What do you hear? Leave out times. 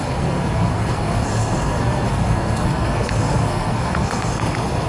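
Birds chirping.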